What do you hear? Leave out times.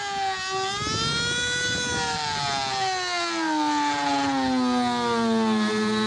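Dremel rotary tool with an orange abrasive bit grinding through a plastic kayak deck, opening and smoothing a ring of drilled holes into a hatch cut-out.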